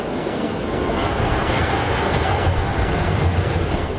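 New York City subway train running, a steady rumble that builds from about one and a half seconds in, with a brief high whine about half a second in.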